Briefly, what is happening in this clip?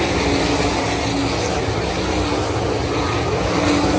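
A field of 410 sprint cars racing on a dirt oval, their 410-cubic-inch methanol V8 engines running together in one continuous loud sound that swells and eases in waves as the pack goes by.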